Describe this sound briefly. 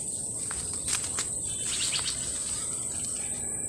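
Rural outdoor ambience: a steady high insect drone.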